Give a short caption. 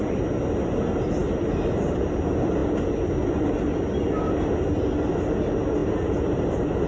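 New York City subway train running at speed on the express track, heard from inside the front car: a steady, continuous noise of wheels on the rails and the car in motion.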